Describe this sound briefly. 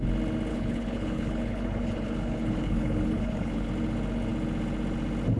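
Case CX39B mini excavator's diesel engine running steadily while the hydraulics move the boom and arm, with a few sharp knocks.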